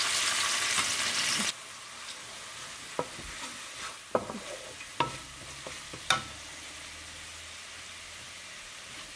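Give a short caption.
Ginger-garlic paste frying in hot oil in a stainless steel wok, with mustard seeds in it later.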